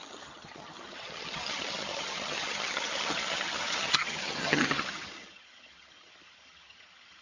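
Small shallow stream trickling and rushing over stones in a steady wash of water, with a short loud burst of knocks about four and a half seconds in. It cuts off suddenly to a faint, quiet woodland hush.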